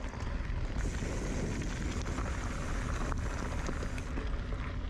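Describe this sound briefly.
A Kona Honzo hardtail mountain bike ridden down a rocky dirt singletrack. Knobby tyres crunch over gravel, the chain and bike rattle with a steady clatter of small clicks, and wind buffets the chest-mounted camera's microphone.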